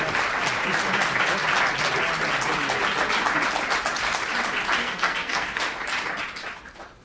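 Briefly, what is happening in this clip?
Audience applauding.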